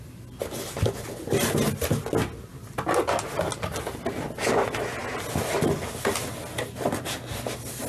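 Scattered light taps and rustles of trading cards being handled on a tabletop by a gloved hand.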